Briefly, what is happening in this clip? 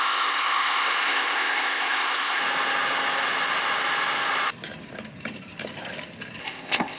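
Electric heat gun running, a steady fan hiss with a faint whine, heating a seized stainless-steel rigging turnbuckle to free its thread.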